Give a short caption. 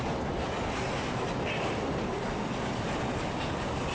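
Empty container freight wagons rolling past close by: a steady rumble of steel wheels on rail with clacking over the rail joints.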